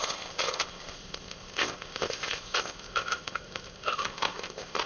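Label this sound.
campfire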